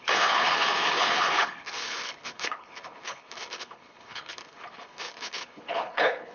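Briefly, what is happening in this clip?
A cheap battery-powered electric winch lifting a log on tongs, its motor running in three separate runs.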